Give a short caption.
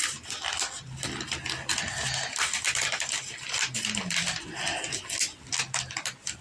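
A sheet of origami paper rustling and crinkling as it is folded and creased by hand, in many small crackles and taps.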